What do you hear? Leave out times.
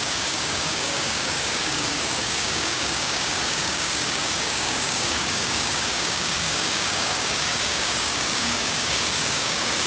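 Steady rushing of water from a small artificial garden waterfall.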